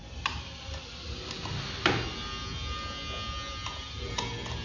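A few separate light metal clicks from a ratchet and socket being handled and fitted together, over a faint steady hum.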